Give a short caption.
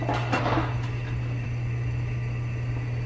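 Steady low mechanical hum of a kitchen appliance or fan.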